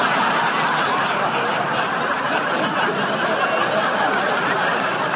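Live studio audience laughing in one long, steady wave.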